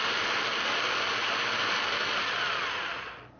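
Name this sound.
drill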